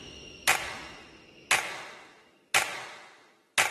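Four faint, sharp clicks, evenly spaced about one a second, each ringing out briefly.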